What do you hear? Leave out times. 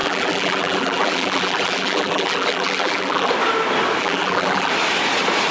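Freight train of boxcars and covered hoppers rolling slowly past close by: a steady clatter and rumble of steel wheels on the rails.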